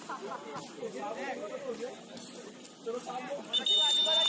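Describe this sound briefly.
Players' shouts and calls on an outdoor football pitch.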